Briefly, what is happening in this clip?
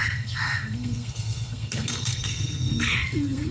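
Domestic pigeons cooing softly, with another bird's calls over them.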